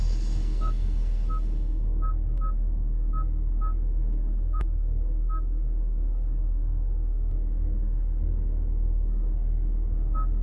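Kia Mohave's engine idling, heard as a steady low rumble inside the cabin, with short beeps from the navigation touchscreen as keys are pressed, about nine in all at an uneven pace.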